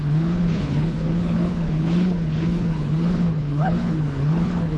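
Jet ski engine running steadily at speed, its pitch wavering gently up and down, over a dense rushing noise.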